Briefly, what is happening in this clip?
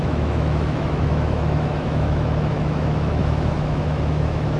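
Ship diesel engines running steadily with a low hum, under a constant rush of churned water.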